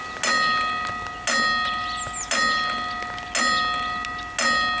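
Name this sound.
crossing bell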